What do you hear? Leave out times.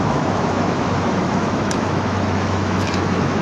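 Steady, rumbling outdoor background noise with no distinct source, slowly growing a little louder.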